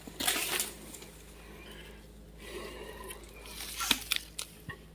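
Dry conifer branches and twigs rustling and snapping as the downed tree's limbs are handled and stepped on, with a few sharp cracks about four seconds in.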